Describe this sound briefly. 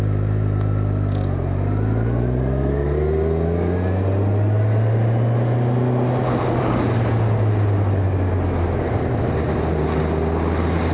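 Kawasaki Ninja 1000's inline-four engine under way, heard from a helmet-mounted camera.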